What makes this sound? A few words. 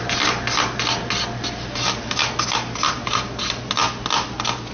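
stick blender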